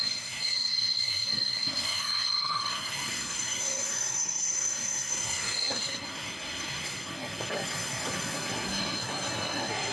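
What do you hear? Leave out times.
Steel wheels of a Pacer diesel railbus squealing on curved track: several high, steady squeal tones over a running rumble.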